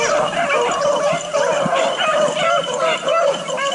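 A pack of beagles baying as they run a cottontail rabbit on its scent, many short cries from several dogs overlapping.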